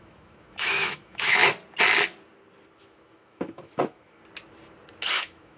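Cordless impact drivers running in short bursts of about half a second, driving structural timber screws into a wooden beam: three bursts in quick succession about half a second in, then one more near the end. A few light clicks come between the bursts.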